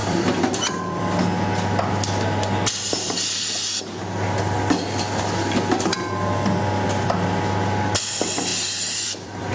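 Rotary cup filling and sealing machine running, with a steady hum and scattered metallic clicks and knocks from its turntable and sealing head. Twice, about two and a half seconds in and again near the end, a burst of air hiss lasts about a second.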